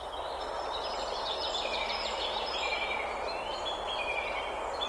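Forest stream rushing over rocks in a small cascade, a steady hiss of water, with several songbirds singing over it: high whistled phrases and a quick trill of repeated notes about one and a half seconds in.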